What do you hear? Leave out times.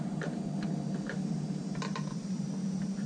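Scattered light clicks and taps of a screwdriver working at the screw terminals inside a Hayward AquaRite chlorinator's control box, over a steady low hum.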